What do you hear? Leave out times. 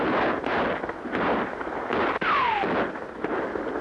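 Repeated gunshots in a gunfight, one after another.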